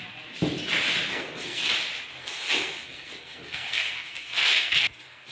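WPC wall-panel strips being handled and pressed against a wall: a run of scraping, rubbing swishes about once a second, with sharp knocks near the start, just under half a second in, and about four and a half seconds in.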